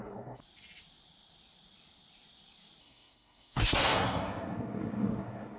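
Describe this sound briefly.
Remington 783 bolt-action rifle in .243 firing.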